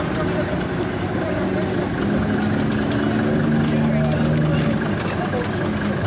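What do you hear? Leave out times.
Steady running of vehicle engines and traffic, with voices of people talking in the background.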